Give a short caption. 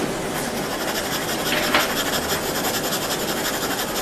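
Pencil scratching on drawing paper in continuous drawing and shading strokes.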